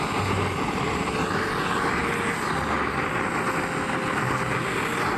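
Small motorcycle running at road speed, heard while riding: a steady engine drone under a loud rush of wind noise.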